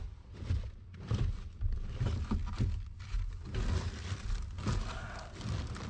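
Rubbish being rummaged through in a wheelie bin: plastic bags crinkling and rustling, with irregular knocks and clatters of cans and containers being shifted.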